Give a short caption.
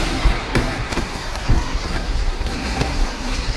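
Boxing sparring: gloved punches thudding on bodies and guards and feet shuffling on the ring canvas, an irregular run of thumps and scuffs throughout.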